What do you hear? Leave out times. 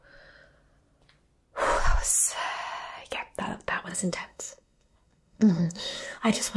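A woman's close-miked breathy vocal sounds: short whispered breaths and gasps.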